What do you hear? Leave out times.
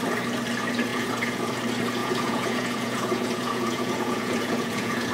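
Steady running and trickling water of a reef aquarium's circulation, with a steady hum of several tones underneath.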